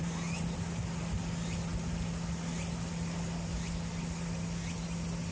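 Steady low mechanical hum with an uneven low rumble under it, and faint short high chirps about once a second.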